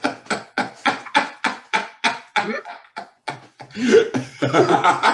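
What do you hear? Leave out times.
Two men laughing heartily.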